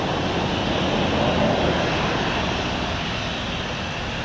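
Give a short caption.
Airbus A320's CFM56-5 turbofan engines at takeoff thrust as the airliner climbs away.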